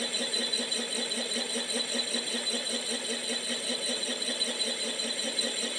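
Knee mill running, spinning a boring head and bar to bore a cement-mixer yoke journal: a steady machine whine with a fine, fast flutter.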